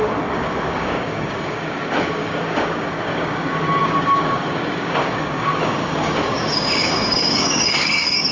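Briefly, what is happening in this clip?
Kominato Railway diesel railcar train running slowly past, with a few sharp clicks from the wheels on rail joints.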